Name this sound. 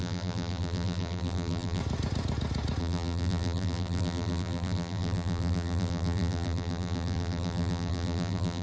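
motorcycle engine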